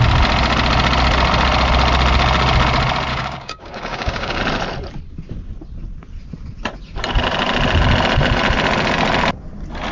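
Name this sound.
sewing machine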